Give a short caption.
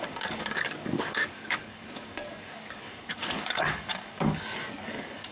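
Scattered light clicks and clinks of a wrench being handled and fitted onto the timing-belt tensioner pulley bolt of a Honda D17A engine.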